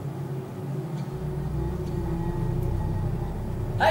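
Steady low rumble with a faint held hum, and a deeper rumble coming in about a second in.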